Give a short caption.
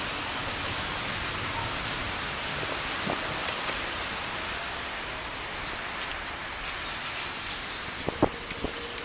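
Wind rumbling on the microphone over steady outdoor street noise.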